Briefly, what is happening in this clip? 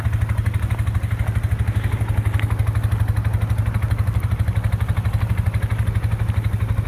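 2013 Polaris Sportsman 550 EFI ATV's single-cylinder engine running steadily as the quad is ridden slowly around.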